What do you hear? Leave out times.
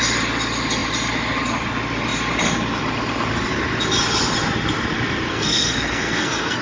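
Tracked Jarraff boom-saw tree-trimming machine running steadily as it trims trees along a power line.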